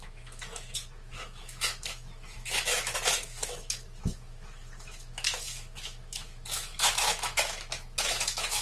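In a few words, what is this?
plastic packaging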